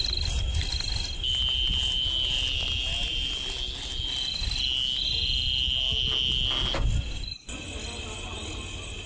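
Night insects, crickets, chirring in a steady high-pitched drone over a low rumble. The sound drops out abruptly for a moment about seven and a half seconds in, then carries on thinner.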